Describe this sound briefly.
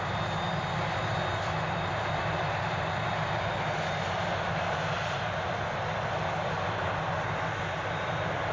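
Claas Jaguar 980 forage harvester chopping maize under load: a loud, steady engine and machine rush, with a faint high whine above it. A tractor pulling the trailer alongside runs beside it.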